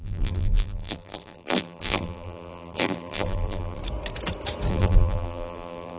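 Metal lever door handle clicking and rattling as a raptor's claws work it down, ending with the latch giving and the door starting to open, over a deep rumble that swells and fades.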